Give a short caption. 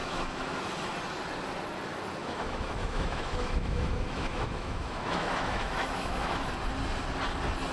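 LiuGong 942F hydraulic crawler excavator working: its diesel engine runs under load, rising and falling as the boom and bucket move, while the bucket scrapes and digs through broken rock, with occasional sharp knocks of rock.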